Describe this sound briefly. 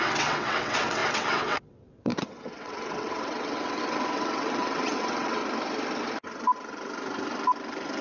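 A steady low hum.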